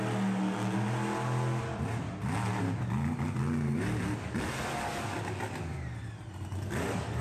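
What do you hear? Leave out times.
Monster truck engines revving hard, loud, over and over, the pitch climbing with each burst of throttle and falling back.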